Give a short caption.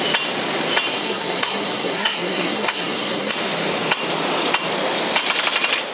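Large agricultural rain gun sprinkler spraying water under pump pressure: a steady rushing hiss of the jet.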